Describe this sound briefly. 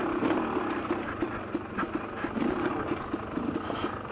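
Dirt bike engine heard close up from the riding bike, its revs rising and falling again and again as the throttle is worked over rough, rocky single-track trail.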